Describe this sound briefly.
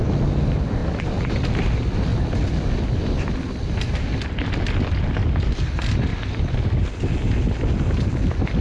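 Wind buffeting the microphone of a helmet-mounted GoPro Hero 8 as a Specialized Enduro Expert mountain bike descends a rocky dirt trail at speed. Low rumbling tyre noise on the dirt, with frequent sharp clicks and knocks from the bike rattling over rocks and roots.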